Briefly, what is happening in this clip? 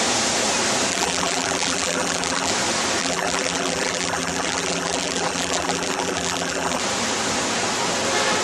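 Ravana Ella waterfall: a steady, even rush of falling water.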